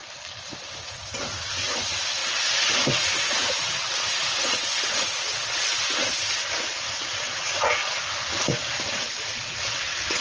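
Minced chicken, onions and tomatoes sizzling in hot oil in a metal kadai while a metal spatula stirs and scrapes through them. The masala is being fried down. The sizzle grows louder about one and a half seconds in, and the spatula knocks sharply against the pan a few times, loudest about seven and a half seconds in.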